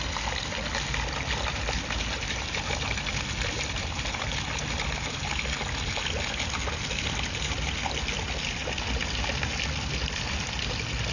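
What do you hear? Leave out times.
A fountain's thin water jet splashing steadily into the pool.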